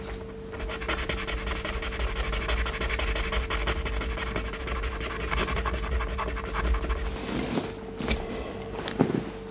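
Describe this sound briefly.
Fine P1000 sandpaper rasping rapidly back and forth over a small plastic kit part, taking off material so that a stiff-fitting pin will turn freely.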